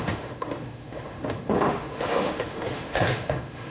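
Scissors cutting into a cardboard-and-plastic toy box: a few sharp snips and clicks of the blades, with rustling of the packaging between them.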